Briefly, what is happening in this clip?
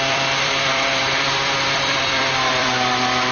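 Simson Star moped's 50 cc single-cylinder two-stroke engine running at high, steady revs.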